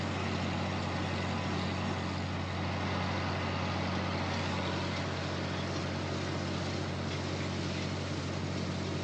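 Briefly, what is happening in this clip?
An older open-station tractor's engine running steadily as it pulls a wheel rake through hay.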